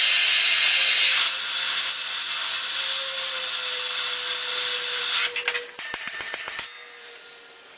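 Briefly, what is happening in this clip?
Arc welding on the steel inner C knuckle of a Dana 44 axle.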